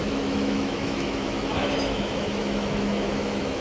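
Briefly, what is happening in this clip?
A machine running steadily in the background: an even hum with two low steady tones and a whirring hiss over it.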